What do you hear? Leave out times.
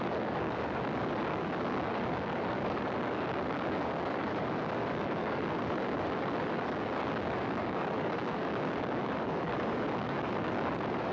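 Steady, loud wind rush on the microphone in flight, mixed with the even drone of a Zlin Z-326 Trener Master's six-cylinder Walter Minor engine.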